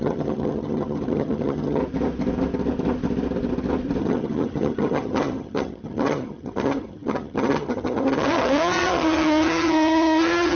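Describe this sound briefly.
Drag-racing superbike's engine running, blipped a few times.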